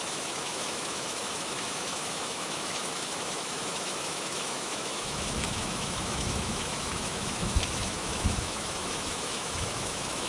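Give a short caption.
Steady rain-like patter and hiss.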